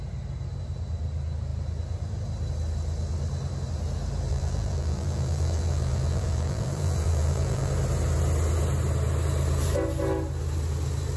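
Norfolk Southern freight train's lead GE diesel locomotives approaching, their engines a deep steady rumble that grows louder as they near. A short horn blast about nine and a half seconds in.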